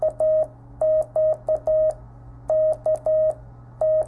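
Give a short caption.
Morse code from a Pixie QRP CW transmitter kit, received on an ICOM IC-745 transceiver. A steady mid-pitched tone is keyed on and off in dots and dashes by a push-button.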